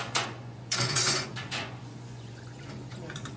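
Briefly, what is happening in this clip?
Falafel frying in the oil of a commercial deep fryer over a steady low hum.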